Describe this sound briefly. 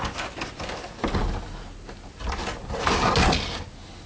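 Leather pieces being handled on a cutting mat.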